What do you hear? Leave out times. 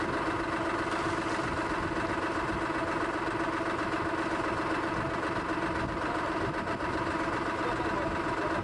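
Engine of a Dando 4000 cable percussion drilling rig running steadily at idle.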